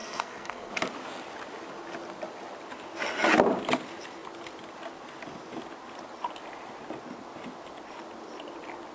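A young boxer gnawing and pawing at a wooden stick on deck boards: scattered clicks and knocks of the stick and claws against the wood, with one louder rushing scrape lasting under a second about three seconds in.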